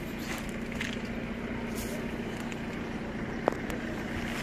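Steady low hum of a running motor over outdoor street background noise, with scattered faint clicks and one sharp click about three and a half seconds in.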